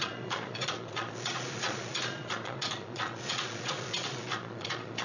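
Quick, irregular metallic clicks and knocks, several a second, from the jack and the Tesla drive unit as they are worked into position under the car. A steady low hum runs underneath.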